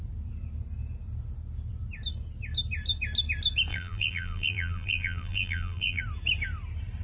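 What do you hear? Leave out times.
A songbird singing three runs of clear whistled notes, each note sliding down in pitch, about ten notes a run.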